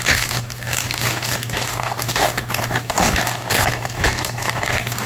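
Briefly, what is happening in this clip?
Thin clear plastic sleeve crinkling irregularly as it is handled and a paper card is slid out of it.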